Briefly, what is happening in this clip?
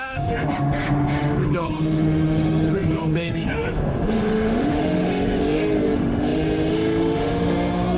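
Car engine accelerating, heard from inside a moving car's cabin.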